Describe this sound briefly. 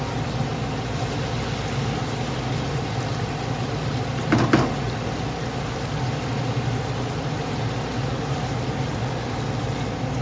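Stew chicken simmering and sizzling in a wide pan of sauce on a gas burner: a steady bubbling sizzle over a low background hum, broken by three brief knocks.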